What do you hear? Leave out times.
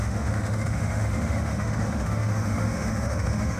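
Two Top Fuel dragsters' supercharged nitromethane V8 engines idling at the starting line after their burnouts: a loud, steady, deep rumble that grows gradually louder.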